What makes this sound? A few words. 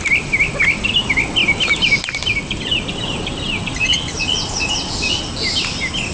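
songbird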